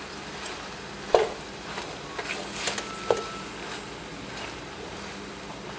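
Hands tossing and mixing dry bread cubes in a stainless steel pot, with a few light taps against the metal, over a steady low sizzle from onions and chicken liver frying underneath.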